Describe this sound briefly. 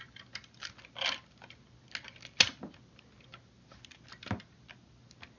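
Scattered plastic clicks and clacks of a rubber-band LEGO bolt-action pistol being handled and its mechanism worked.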